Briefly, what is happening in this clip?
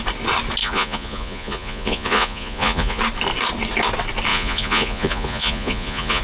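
A person chewing and biting into a meal of pork chop and macaroni salad with cucumber close to the microphone, with irregular small clicks and crunches.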